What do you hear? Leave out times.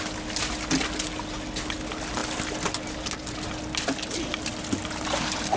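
Live fish flapping and splashing in shallow water in a net as hands pick through the catch: scattered wet slaps and splashes, with a steady low hum underneath.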